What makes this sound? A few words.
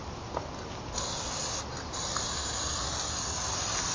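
spray can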